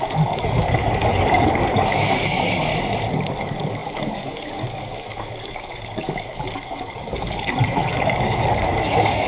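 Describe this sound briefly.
Scuba diver breathing through a regulator underwater.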